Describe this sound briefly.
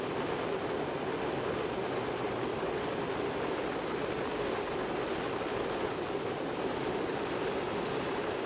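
Handmade turbojet engine, fitted with a new compressor wheel and housing, running on a test stand.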